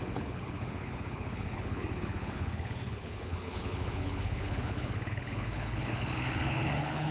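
Diesel engine of a Sinar Jaya coach bus running as the bus passes close by. Its pitch rises toward the end as it accelerates away.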